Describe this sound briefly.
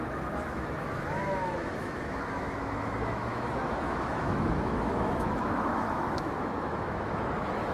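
Steady city street noise: traffic and people's voices in the background.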